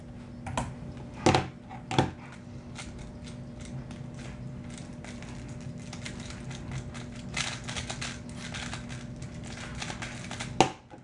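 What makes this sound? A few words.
Rubik's cube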